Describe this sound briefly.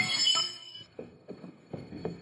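Steel tools working on a rotary harrow's tooth-holder bolts.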